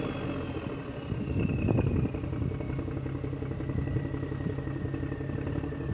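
Motor vehicle engine running with a steady low hum and a higher whine that slowly falls in pitch, swelling briefly about one and a half seconds in.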